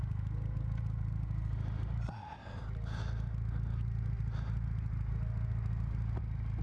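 Motorcycle engine running steadily at low speed, briefly dipping about two seconds in.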